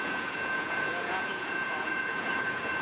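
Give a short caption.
A long freight train of loaded potash covered hopper cars rolling past at close range: a steady rumble and rail noise that does not let up, with a steady high-pitched tone held over it.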